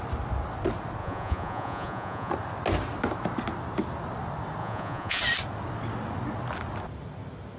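Outdoor ambience with a steady high insect drone, broken by a few sharp clicks and a short noisy burst about five seconds in; the drone stops near the end.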